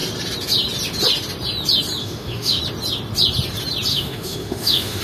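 Chicks peeping: a steady run of short, high, falling peeps, about two or three a second.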